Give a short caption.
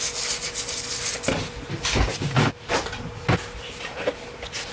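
Toothbrush scrubbing alcohol over a quadcopter power distribution board to clean off solder flux.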